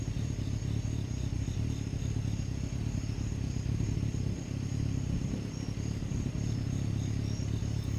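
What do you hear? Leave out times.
Steady low rumble of an approaching NJ Transit commuter train hauled by an ALP-46 electric locomotive, with a faint rhythmic high chirping of insects over it.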